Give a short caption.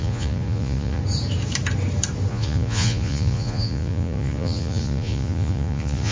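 Scattered light clicks and taps of a diecast model car being handled.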